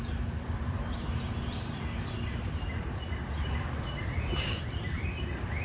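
Outdoor background noise with faint, short high bird chirps, mostly in the second half, and one brief rustle or click about three-quarters of the way through.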